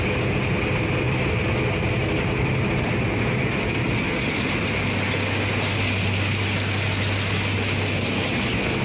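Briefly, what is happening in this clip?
Claas Mercator 75 combine harvester at work cutting barley, heard from inside the cab: the steady drone of its engine and threshing machinery.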